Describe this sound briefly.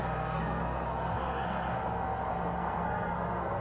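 Tractor-driven straw bedding chopper running steadily while it shreds bales and blows the straw out, an engine rumble with a steady whine on top.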